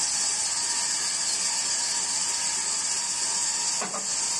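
Sawmill band saw running, a steady drone with a strong high hiss and a low hum. A short knock about four seconds in.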